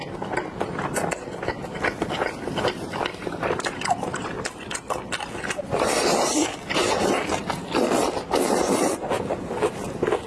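Close-up eating sounds of a person biting and chewing rice sausage and spicy napa cabbage kimchi: a run of wet clicks, smacks and crackles. Longer, louder wet slurping comes about six seconds in and again about eight seconds in, as strands of the cabbage go into the mouth.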